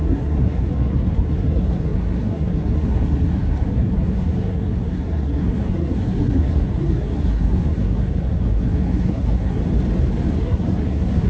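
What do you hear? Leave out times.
Car in motion heard from inside the cabin: a steady low rumble of tyres on the road and the engine.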